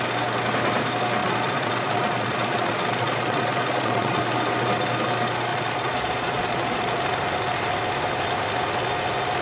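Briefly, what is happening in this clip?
A 10-inch South Bend heavy lathe starts suddenly and runs steadily with a whine of gears and motor.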